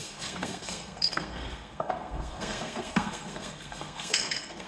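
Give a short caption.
Irregular clinks and knocks of small metal parts and tools being handled on a workbench, a dozen or so, some with a short metallic ring.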